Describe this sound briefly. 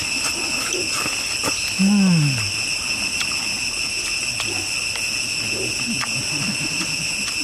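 Steady high-pitched insect drone of several even tones, unbroken throughout.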